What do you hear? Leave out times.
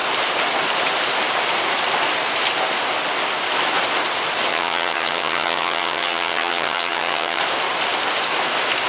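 Rain falling steadily: an even hiss with scattered small drop ticks, unchanging throughout.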